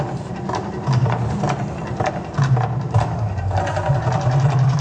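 Percussive soundtrack of an outdoor volcano show over loudspeakers: repeated sharp drum strikes over a low rumble that swells and fades about every second and a half, with crowd chatter.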